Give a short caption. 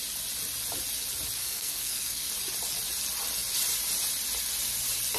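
Raw bacon pieces sizzling in a hot frying pan, the sizzle growing steadily louder as the fat starts to render.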